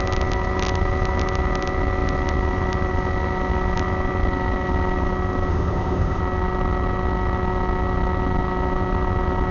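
Electric motor and propeller of a long-range FPV flying wing in cruise, giving a steady whine at constant throttle over wind rush on the onboard microphone.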